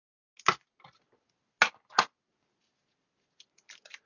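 Cardstock and tape being handled on a glass craft mat as ribbon is taped to the back of a card panel: three short, sharp crackles in the first half, then lighter scattered rustles and taps near the end.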